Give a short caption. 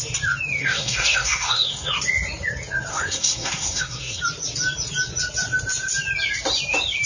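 Juvenile caged songbirds calling with short chirps and squawks.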